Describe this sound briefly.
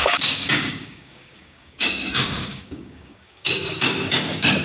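Hammer striking, about ten sharp knocks, each with a short metallic ring. They come in pairs and short runs with pauses between.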